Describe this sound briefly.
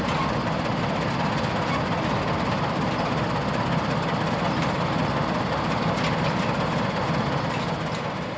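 Freight train of covered hopper wagons passing with a diesel locomotive: a steady rumble of wheels on the rails.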